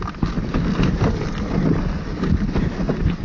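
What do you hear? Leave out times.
Hardtail mountain bike ridden over a rough dirt trail: tyre noise with frequent rattling knocks over bumps, and wind rumbling on the microphone.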